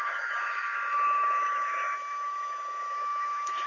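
Handheld heat embossing tool (heat gun) running, blowing hot air to melt embossing powder on stamped cardstock: a steady fan hiss with a thin, steady high motor whine.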